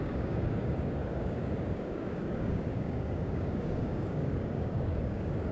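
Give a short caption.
Ocean surf washing and breaking against the rocks below, mixed with wind buffeting the microphone: a steady rush with no break.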